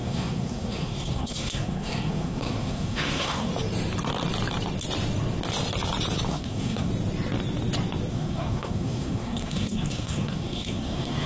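Quilling paper rustling as it is hand-rolled, with scattered sharp, high clicks, the loudest about one and a half seconds in and again about nine and a half seconds in.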